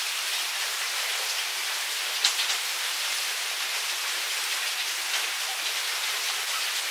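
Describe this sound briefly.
Steady rain, an even hiss, with now and then a single louder drop landing close by.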